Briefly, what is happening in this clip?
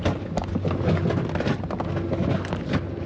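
Handheld camera being carried and jostled: irregular rustling, knocks and crackles of handling noise over a steady low hum.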